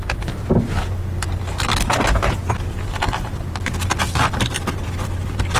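Scattered small clicks and light metallic rattles as a laptop's copper heat-pipe heatsink is worked loose and lifted off the motherboard. A quick cluster of louder clicks comes about two seconds in.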